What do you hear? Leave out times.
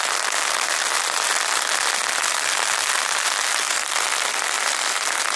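Heavy rain hissing steadily.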